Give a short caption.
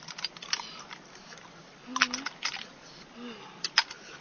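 Cooked river snails being eaten by hand.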